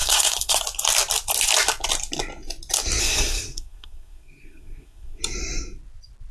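A trading-card pack's wrapper being torn open, crackling and crinkling densely for about three seconds, then fainter, scattered rustling as the pack and cards are handled.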